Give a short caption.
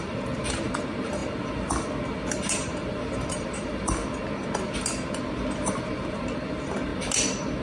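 Light, irregularly spaced clicks and knocks, about eight of them.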